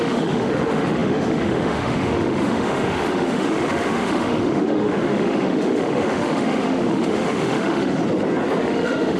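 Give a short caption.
Double-stack container well cars of a long freight train rolling past: a steady rumble of steel wheels on rail, with scattered clacks as the wheels cross rail joints.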